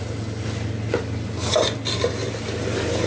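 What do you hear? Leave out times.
Metal spoon stirring boiled white chickpeas through a masala in a metal pot.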